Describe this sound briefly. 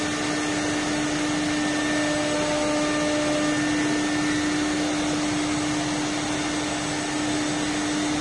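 Fiber cement board grooving and slot milling machinery running: a steady, vacuum-like whirring noise with a constant hum.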